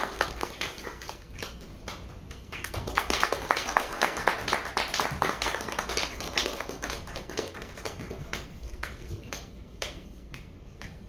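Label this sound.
applause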